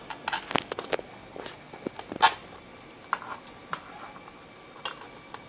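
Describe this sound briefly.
Scattered light clicks and knocks of an exhaust heat guard being set in place and its screws driven with a hand screwdriver.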